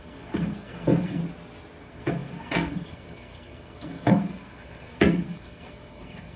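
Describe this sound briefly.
Plastic trigger bar clamp knocking and clicking against an aquarium's glass and frame as it is moved into place and tightened: about eight short knocks at uneven intervals.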